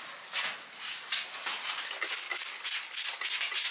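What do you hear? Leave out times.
Honeycomb kraft-paper cushioning rustling and crinkling as it is spread out and wrapped around onions, in irregular bursts with brief pauses.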